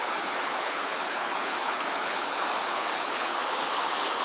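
Mountain river rushing over rocks in whitewater rapids: a steady, even rush of water.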